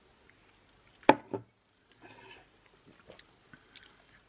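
A person drinking a mouthful from a glass tumbler, with one sharp click about a second in and a softer sound just after it.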